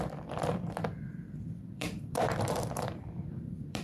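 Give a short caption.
Doms white dustless chalk sticks clinking and rattling against each other as hands stir a heap of them, with sharp snaps and crunches of sticks broken between the fingers. Irregular clicks, with two longer rattling spells when a handful is churned through the pile.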